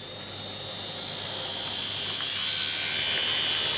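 N gauge model train's small electric motor whining as the train runs past close by, growing louder to a peak about two and a half seconds in and easing a little as it goes by.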